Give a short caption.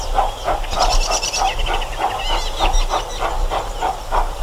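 Exhaust beats of an ex-LNER B1 class 4-6-0 steam locomotive, No. 61341, working a train slowly but steadily: a fast, even chuffing.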